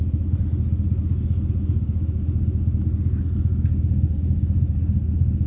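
Steady low rumble of the Chevy Silverado pickup's engine idling, with a faint steady high whine above it.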